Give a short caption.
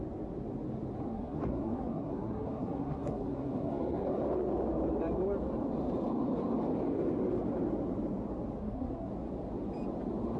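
Steady road noise of a moving vehicle, with faint, indistinct voices.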